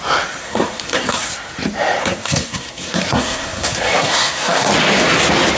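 Pelican Storm Series hard plastic case being opened: a string of sharp clicks and knocks as its latches are released, then a louder rustling scrape as the lid is lifted open near the end.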